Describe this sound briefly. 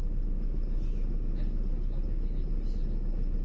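LiAZ-5292.22 city bus under way, a steady low rumble of engine and road noise heard from inside the passenger cabin.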